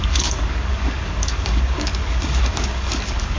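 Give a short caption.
Scattered light clicks and taps.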